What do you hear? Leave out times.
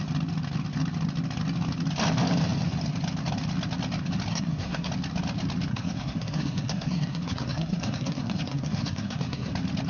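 Offshore powerboat engines, likely a Scarab 38 KV's, running at low speed through open through-transom exhausts: a steady deep rumble, with cooling water spraying out of the exhaust pipes.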